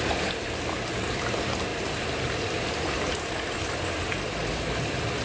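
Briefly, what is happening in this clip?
Steady heavy rainfall, a dense continuous hiss.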